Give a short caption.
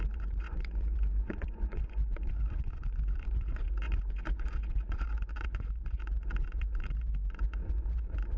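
Steady wind rumble over an action camera's microphone during a mountain bike ride on a dirt trail, with constant small rattles and knocks from the bike and camera jolting over the rough ground.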